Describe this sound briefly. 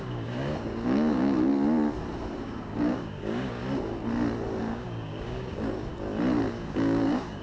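KTM motocross bike's engine under riding load, its pitch rising and falling over and over as the throttle is opened and shut through the track's jumps and turns, over a constant low wind rumble on the microphone.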